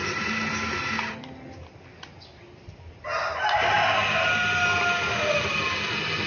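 A rooster crowing once, a long drawn-out call starting about three seconds in and ending shortly before the end, its last note sagging slightly in pitch.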